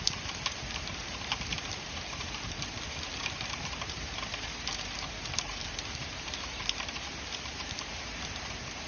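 Steady rain falling, with irregular sharp taps of drops striking a surface.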